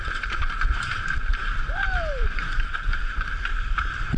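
Hockey player skating with a chest-mounted action camera: a constant low rumble of skates, body movement and gear rubbing against the camera housing, over a steady hum. A short falling cry or squeal about halfway through and a single knock near the end.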